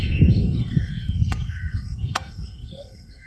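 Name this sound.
timer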